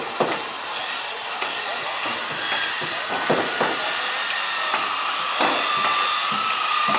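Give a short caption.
Wooden boatyard work.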